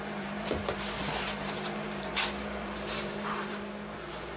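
A stick stirring thick dextrin hide paste in a plastic tub, with a few sharp clicks and knocks against the tub, the loudest about two and a half seconds in, over a steady low hum.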